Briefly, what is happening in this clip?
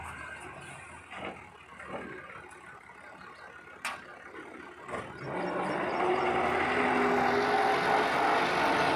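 Farm tractor engine running under load while the tractor works a rear blade through loose soil.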